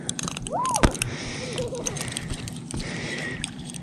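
Scattered small clicks and knocks of a hook-removal tool and hands working a hook out of a trout's mouth. About a second in there is a short squeak that rises and then drops sharply.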